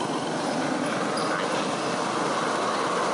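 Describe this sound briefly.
Steady outdoor background noise of vehicle engines and traffic.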